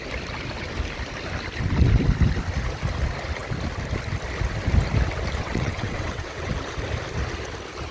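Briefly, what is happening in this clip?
Muddy rainwater running and trickling through a flooded roadside ditch after heavy rain. Wind gusts buffet the microphone several times.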